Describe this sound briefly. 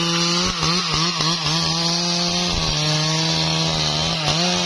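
Stihl MS 382 two-stroke chainsaw revved in several quick throttle blips.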